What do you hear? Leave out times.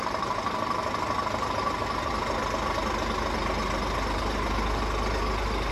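Scania R440 tractor unit's straight-six diesel engine idling steadily, with a constant whine over the low rumble.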